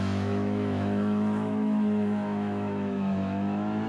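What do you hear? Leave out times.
Alfa Romeo 33 race car's flat-four boxer engine at full effort, its pitch climbing and dropping back at each gear change.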